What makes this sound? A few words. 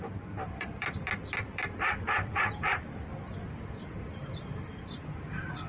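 myna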